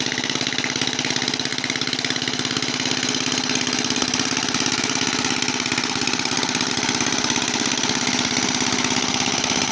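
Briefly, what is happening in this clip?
Engine of a walk-behind mud boat tiller running steadily under load as it churns through flooded paddy mud.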